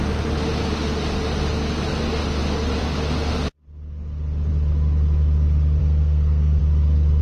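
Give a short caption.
Heavy rain pouring down on a station platform and its roof.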